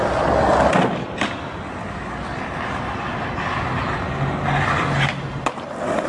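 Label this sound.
skateboard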